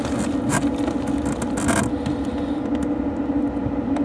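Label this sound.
hum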